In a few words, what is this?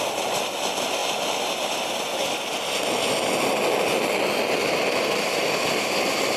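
alcohol stove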